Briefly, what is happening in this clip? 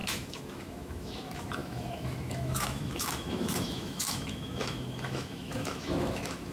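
Eating at close range: crunchy bites and chewing.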